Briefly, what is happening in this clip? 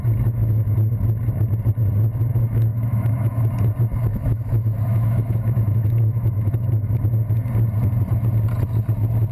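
Loud, steady, muffled rumble of wind and road vibration on a handlebar-mounted GoPro Hero 2 as a bicycle rides over wet city streets, with passing traffic mixed in.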